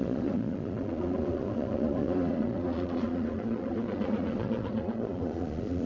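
Racing motorcycle engines running steadily at low revs.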